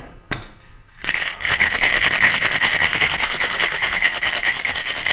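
Ice rattling hard inside a Boston shaker (metal tin sealed over a mixing glass) as a cocktail is shaken: a fast, steady rattle that starts about one and a half seconds in. Before it, a couple of knocks as the tin is fitted onto the glass.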